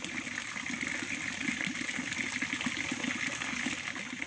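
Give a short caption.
Steady rushing of water from a forest stream and waterfall.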